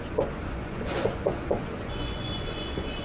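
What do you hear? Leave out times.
Marker pen writing on a whiteboard.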